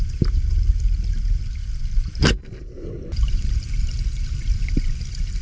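Underwater ambience of a freshwater lake: a steady low rumble of moving water with faint crackling, and one sharp, loud click just under two and a half seconds in.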